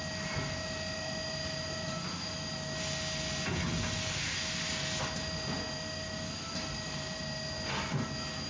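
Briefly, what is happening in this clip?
Haas DM-1 CNC machining center running: a steady mechanical drone with a thin whine and coolant hiss.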